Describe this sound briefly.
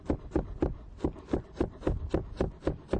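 Chef's knife slicing a raw peeled potato very thin on a plastic cutting board.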